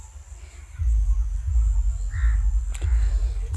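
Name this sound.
bird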